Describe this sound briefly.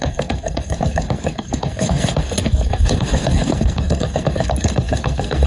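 A stirring stick scraping and clicking against the sides of a clear plastic mixing cup as a drop of brown tint is mixed into two-part resin: a quick run of small knocks and scrapes.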